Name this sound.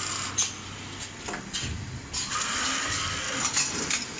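tube cutting machine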